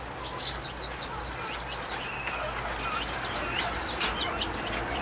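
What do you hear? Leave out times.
Parrots in a mixed aviary chirping.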